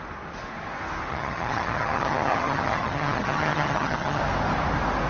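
A vehicle passing close by: a steady rushing noise with a low hum that builds to a peak about four seconds in, then slowly fades.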